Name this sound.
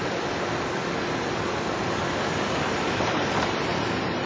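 traffic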